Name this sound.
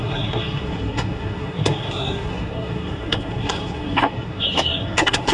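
printer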